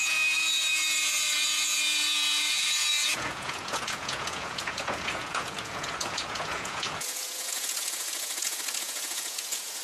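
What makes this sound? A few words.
rotary tool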